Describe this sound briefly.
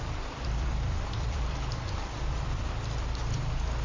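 Steady rain falling.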